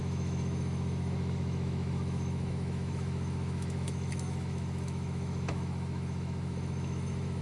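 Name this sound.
boat engine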